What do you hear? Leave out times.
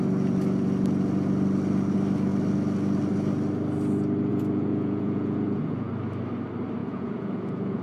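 Scion FR-S's flat-four boxer engine running under way, heard from inside the cabin.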